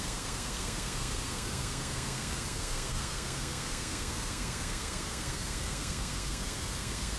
Unnamed Road, Malton, UK - if you go down to the woods ...
If you go down to the woods ... on a BTO one point tawny owl survey ... lavalier mics clipped to sandwich box ... wind through trees ... occasional passing vehicles ... pheasant calls early on ... not much else ...